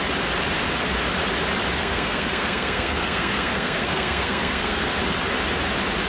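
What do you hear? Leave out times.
Steady rushing hiss of falling water from a mountain cascade, even and unbroken.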